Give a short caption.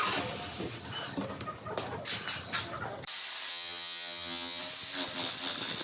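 Electric jigsaw sawing through the overhanging end of a hardwood edge strip.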